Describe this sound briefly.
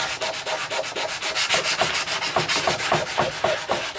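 Sanding on pine boards: quick, even rubbing strokes that hiss steadily.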